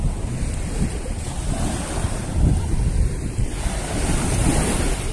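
Small waves washing up on a sandy shore, with one wash swelling louder about four seconds in, and wind buffeting the microphone with a low rumble.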